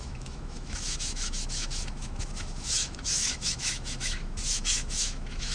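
Repeated wiping strokes over a plastic model aircraft wing, rubbing off a dried clay-based panel line wash: a run of soft, hissy rubbing strokes, roughly two a second.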